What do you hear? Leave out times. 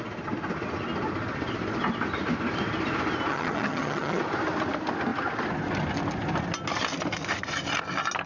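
A 1964 Guest-built 15-inch gauge steam locomotive and its carriages passing close, loud and busy, with a run of sharp clicks from the wheels just before the sound cuts off suddenly. After the cut there is a much quieter, steady low hum of the train running far off.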